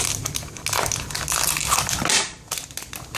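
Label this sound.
plastic bag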